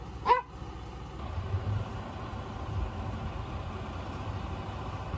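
Box delivery truck's engine idling steadily, its low hum swelling slightly after the first second or so, with a short high call about half a second in.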